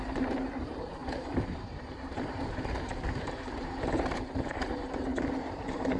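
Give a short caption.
Mountain bike rolling fast down a gravel track: steady tyre crunch and rumble, wind buffeting the microphone, and frequent sharp rattles as the bike hits stones.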